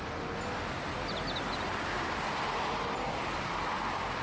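Red double-decker city bus driving past in street traffic: steady engine hum and road noise.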